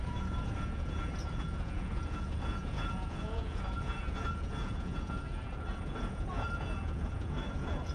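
1920 Garrett 4 NHP steam tractor in steam: a continuous mechanical rumble with a thin, steady high whine.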